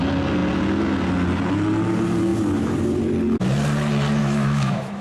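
Rock bouncer buggy's engine revving hard under load, its pitch rising and falling. It breaks off abruptly about three and a half seconds in, then runs on at a steadier pitch and fades near the end.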